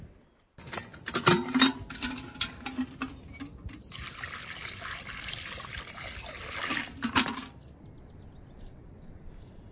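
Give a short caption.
Metal kitchenware clanking and ringing a few times.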